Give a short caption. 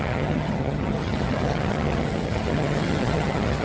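Small waves breaking and washing up a shingle beach.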